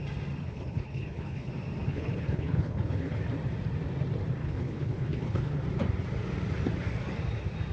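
Steady low rumble of wind on the microphone mixed with street traffic, with a few faint knocks as plastic containers are handled in the cart, about five and a half and six and a half seconds in.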